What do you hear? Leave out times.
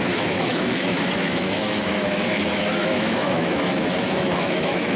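Underbone racing motorcycles' engines running hard around the track, a continuous engine drone whose pitch wavers slowly up and down.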